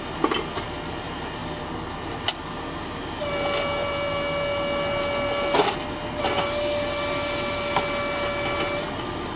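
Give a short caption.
Hydraulic log splitter running with a steady hum.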